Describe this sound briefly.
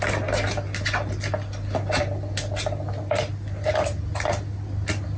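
Plastic balls rolling and rattling around the track of a cat ball-tower toy, with irregular sharp clicks and taps as kittens bat the balls and paw the plastic.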